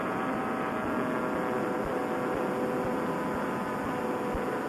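Vittorazi Moster two-stroke paramotor engine and propeller running at a steady cruise in flight, heard as an even drone with a constant hum.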